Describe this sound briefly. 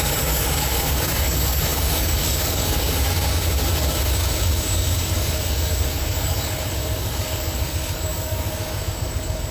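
Norfolk Southern diesel locomotives running light, with no train behind them.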